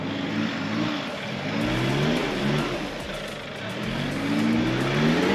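Off-road 4x4's engine revving under load, its pitch climbing and dropping several times with a longer climb near the end, over steady track and tyre noise.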